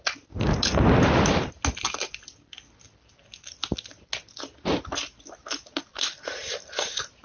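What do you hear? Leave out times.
Chewing and biting on chicken on the bone, with wet smacks and crunches in short irregular clicks.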